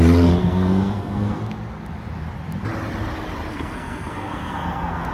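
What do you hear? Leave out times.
High-performance car engines accelerating hard and passing by, one after another, with loud exhaust noise rising in pitch.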